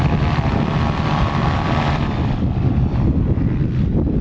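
Paramotor engine and propeller buzzing steadily as the powered paraglider flies past, the higher part of the sound fading a little after about two seconds.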